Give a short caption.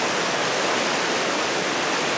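Flood-swollen brook rushing over its banks, a steady noise of fast whitewater from a thaw and heavy downpour.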